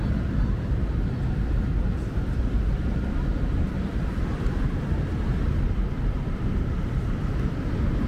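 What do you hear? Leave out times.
Steady rumble of city street traffic.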